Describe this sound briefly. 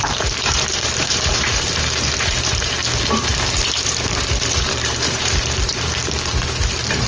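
Cornflake-coated avocado slices frying in shallow canola oil in a cast-iron skillet: a steady crackling sizzle as slice after slice is lowered into the hot oil.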